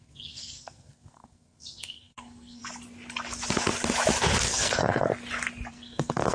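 Pigs rooting and eating close to the fence: irregular crunching and scuffling, loudest about six and a half seconds in.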